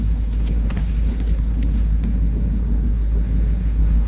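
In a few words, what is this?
car engine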